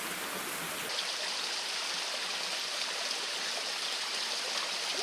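Steady rushing of mountain stream water. About half a second in, the sound changes abruptly to a brighter, hissier rush.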